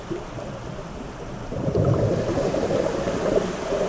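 Low, steady rumbling wash of water noise picked up by an underwater camera, with no distinct events.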